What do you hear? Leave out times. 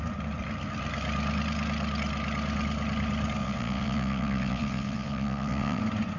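Small dragster's engine idling steadily.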